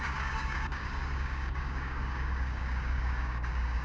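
Mobile phone FM radio hissing with static between stations as it is tuned up the band in 0.1 MHz steps, the sound dropping out briefly at each of three steps. A steady low hum runs under the hiss, which is brighter in the first second.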